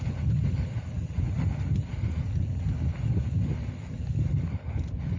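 Mountain bike riding along a dirt trail: wind buffeting the action camera's microphone as a bumpy low rumble, with knocks and rattles from the bike over the ground. A steady high hiss cuts out about four and a half seconds in.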